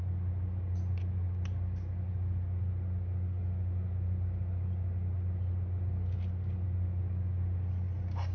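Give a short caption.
Metal ice cream scoop scraping and clicking against a stainless steel mixing bowl while scooping stiff cookie dough, a few sharp clicks scattered through.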